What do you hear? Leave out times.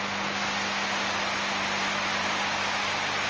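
Cork sawing machine running steadily: an even machine noise with a low, constant hum underneath that does not change.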